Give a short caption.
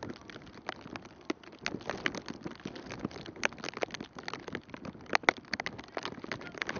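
Football training-ground ambience: scattered, irregular sharp thuds of footballs being kicked on a grass pitch.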